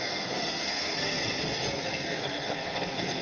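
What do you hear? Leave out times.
Several OO gauge model trains running at once, with a steady whirring of small electric motors and wheels rolling on the track.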